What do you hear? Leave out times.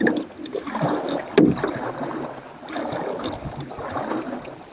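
Canoe paddle strokes on calm river water: repeated dips and pulls with splashes and drips.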